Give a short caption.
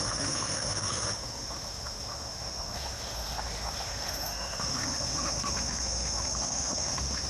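Thick mutton korma bubbling in an open karahi on a wood fire, under a steady high chorus of insects.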